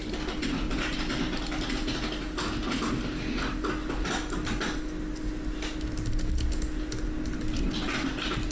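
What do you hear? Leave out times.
Typing on a computer keyboard.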